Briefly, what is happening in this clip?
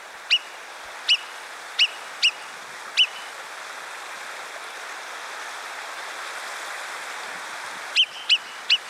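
Alpine marmot giving its sharp, high-pitched whistle calls.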